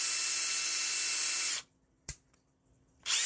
Sound effects > Objects / House appliances
TOOLPowr-Samsung Galaxy Smartphone, CU Impact Wrench, Start, Run, Stop, Three Speeds Nicholas Judy TDC
An impact wrench starting, running and stopping in three speeds.
run, start, stop, Phone-recording, speed, impact-wrench